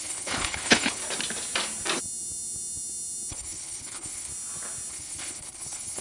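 Footsteps and a few sharp knocks on a hard floor, loudest about half a second in, over a steady tape hiss. The sound briefly drops out in the middle.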